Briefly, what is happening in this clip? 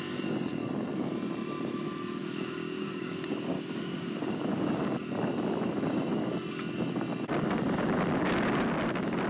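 Dirt bike engine running under way, its pitch rising and falling as it revs and shifts, with wind rushing over the microphone.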